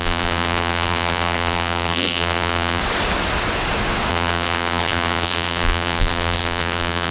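Small wood fire in a camp stove under a steel mug, crackling with a few sharp pops and a knock late on, over a steady outdoor hiss. One short breathy hiss about one and a half seconds in is the loudest sound.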